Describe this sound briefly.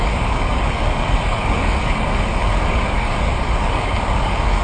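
Steady wind rumble on the microphone, an even low hiss with no distinct events.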